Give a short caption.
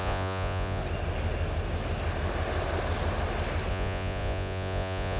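Deep, steady engine rumble from a large ship under way, pulsing rapidly and evenly, over a wash of wind and water noise.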